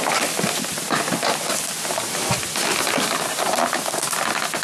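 Fingers picking and scratching at the stiff cardboard door of an advent calendar that is hard to open: faint, irregular scratches, taps and crinkles.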